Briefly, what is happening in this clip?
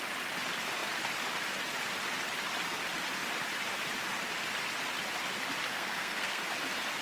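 Water from small waterfalls pouring over rock ledges into shallow pools: a steady, even rush.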